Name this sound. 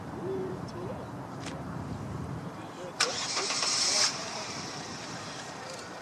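vehicle engine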